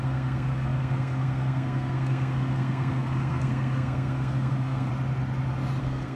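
A steady low hum with an even hiss over it; the hum fades away shortly before the end.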